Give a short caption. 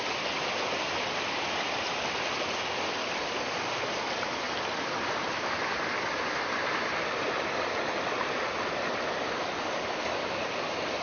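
Shallow mountain stream running over rocks into a pool: a steady rush of flowing water.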